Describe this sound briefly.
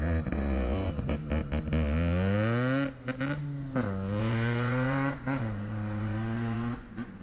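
Yamaha RX135 single-cylinder two-stroke motorcycle pulling away and accelerating hard through the gears.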